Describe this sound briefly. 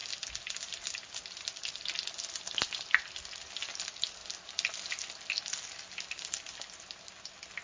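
Potato kofta patties shallow-frying in hot vegetable oil.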